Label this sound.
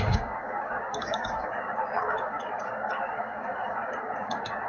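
ambience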